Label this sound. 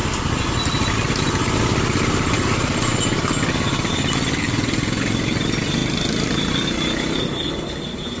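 motorcycle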